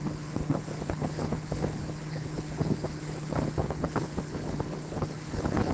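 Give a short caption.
Correct Craft ski boat's inboard engine holding a steady drone while towing a wakeboarder, under the constant rush of the wake and spray.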